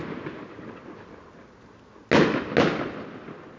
Sound effects > Other
Suburban Fireworks
Fireworks being set off in a suburban location. This is not part of an organised display. Recorded with Zoom F3 and Uši Pro mics.